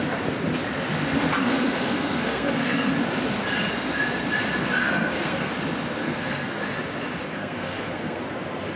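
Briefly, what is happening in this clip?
Tram wheels squealing on a curve of track in a tunnel.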